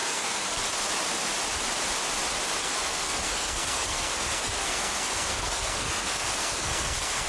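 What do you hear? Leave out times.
Waterfall pouring steadily into a rock pool: an even, unbroken rush of water.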